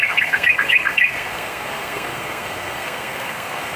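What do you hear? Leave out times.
Yellow-vented bulbul chirping in short bursts of quick notes, about five phrases separated by long pauses.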